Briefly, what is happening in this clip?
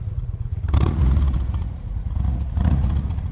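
Motorcycle engine running with a steady low pulse, revved in three short blips.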